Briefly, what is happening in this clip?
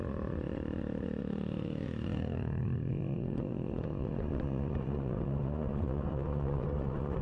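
Motorcycle engine running on the road.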